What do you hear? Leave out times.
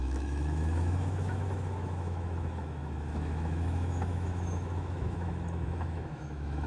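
Caterpillar D6R XL bulldozer's diesel engine running steadily as the machine works the dirt road.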